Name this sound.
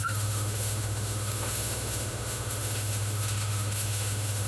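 hum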